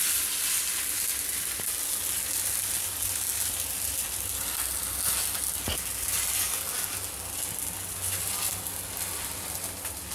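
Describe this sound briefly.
Multigrain dosa frying on a hot iron tawa.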